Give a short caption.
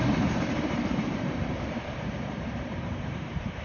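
Mixed freight train's last cars rolling by on the rails, the wheel-on-rail rumble fading steadily as the train draws away.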